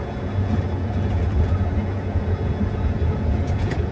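Steady low rumble of a moving bus's engine and road noise, heard from inside its upper deck, with a few faint rattling clicks near the end.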